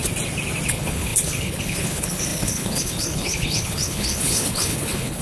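A bird singing quick trains of high chirps, then a run of short repeated falling notes, over a steady low background hum. A single sharp click comes about a second in.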